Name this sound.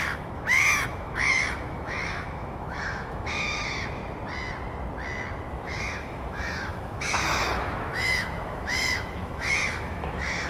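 gull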